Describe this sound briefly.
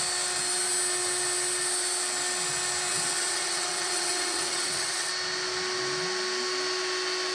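Proxxon spindle on a homemade gantry CNC router milling a wooden board: a steady high-pitched whine.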